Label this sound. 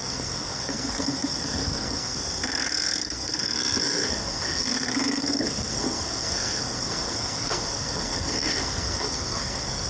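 bamboo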